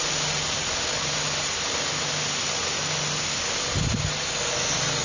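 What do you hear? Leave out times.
Automatic vertical chain towel sewing machine running.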